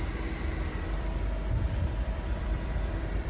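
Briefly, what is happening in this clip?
Car engine idling steadily: a low rumble with a constant hum.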